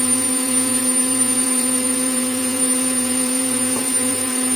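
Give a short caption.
Brushed universal motor of the washing-machine type running under a triac speed controller.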